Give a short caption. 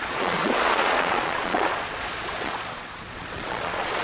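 Sea waves surging and breaking on a shore.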